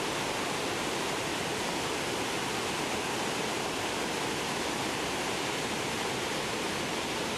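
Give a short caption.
Reservoir water overflowing the crest of a 48.75 m concrete dam and falling as a broad curtain onto rocks in the gorge below.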